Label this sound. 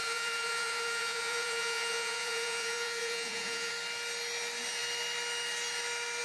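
CNC router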